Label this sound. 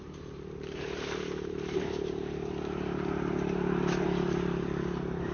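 engine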